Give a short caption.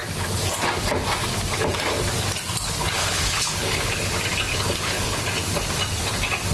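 Close-miked eating: chewing and mouth sounds with light spoon clicks, over a steady sizzling hiss.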